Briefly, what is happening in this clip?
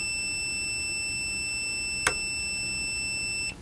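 Fluke 8060A multimeter's continuity beeper: a couple of clicks as the probes make contact.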